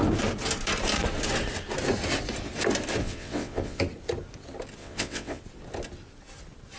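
Irregular knocks, clicks and rubbing of parts being handled. The loudest knocks come just after the start and about two and a half seconds in, followed by lighter ticks that die down.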